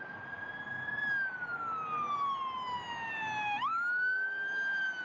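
Police car siren wailing: a high tone that holds, slides slowly down for a couple of seconds, then jumps sharply back up about three and a half seconds in and holds, over road noise.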